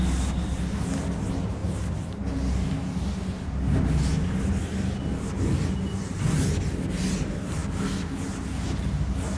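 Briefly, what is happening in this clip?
A pen or marker scribbling on a writing surface.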